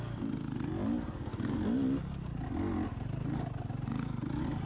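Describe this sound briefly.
Dirt bike engine running under constantly changing throttle, its pitch rising and falling as it picks over a rocky trail, with frequent knocks and clatter from the bike.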